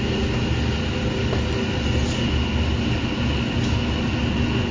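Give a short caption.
Steady mechanical hum of running machinery, with several constant low tones and a faint steady high whine, and a few faint ticks.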